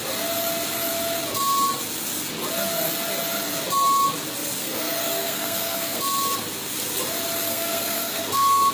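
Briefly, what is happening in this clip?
Wide-format inkjet printer at work, its print-head carriage shuttling back and forth.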